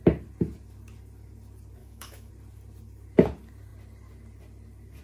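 Wooden spoon knocking on a plastic jug: four quick knocks about three a second, then a single louder knock about three seconds in.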